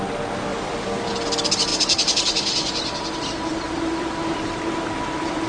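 A high-pitched, rapidly pulsing insect trill that swells and fades away over about two seconds, over a faint steady low drone.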